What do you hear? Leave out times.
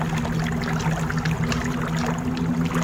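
Steady low background hum, with a few faint ticks and scrapes of a small screwdriver undoing the laptop battery's screws.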